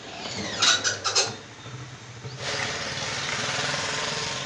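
An engine or motor running steadily with a low hum, a few sharp knocks about a second in, then a loud steady hiss-like noise joining from about halfway through.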